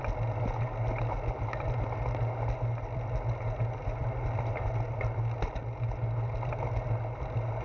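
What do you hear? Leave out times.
Steady low rumble and rattle of a bicycle rolling over a concrete sidewalk, carried through a handlebar-mounted GoPro Hero 4 in its housing, with many small clicks and knocks from the ride.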